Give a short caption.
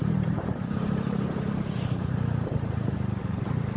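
Motorcycle engine running steadily while riding along a road.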